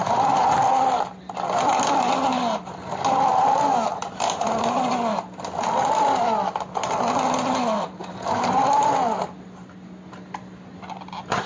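Plastic toy dump truck pushed back and forth by hand, its wheels and gears whirring up and falling away with each push, about every second and a half. Near the end the whirring stops, leaving a few light clicks.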